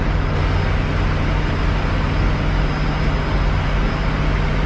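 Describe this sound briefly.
Semi-truck diesel engine idling with a steady low hum.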